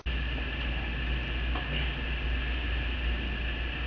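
An abrupt cut in the recording about a quarter second in, then a steady low hum with a hiss above it.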